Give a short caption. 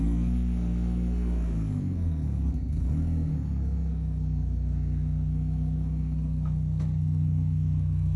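Supercharged Mazda Miata's 1.8-litre four-cylinder engine running, revved up and back down several times between steady stretches of idle.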